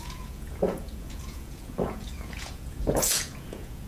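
A person drinking water from a sports bottle's spout: a few short sips and swallows about a second apart, then a louder, sharp breath just after three seconds in.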